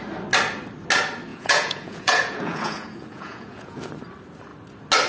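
Footsteps on dry dirt ground, walking at an even pace of a little under two steps a second, then pausing, with one more step near the end.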